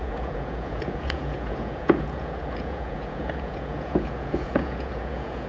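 Steady hiss of a heavy downpour of rain in the background, with a few sharp clicks and smacks of eating, the loudest a little over one and a half seconds in.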